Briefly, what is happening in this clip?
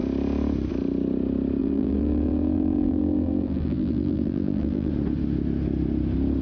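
Suzuki DR-Z400SM's single-cylinder four-stroke engine and exhaust under way, heard from on the bike, its pitch dipping and rising as the rider rides through traffic.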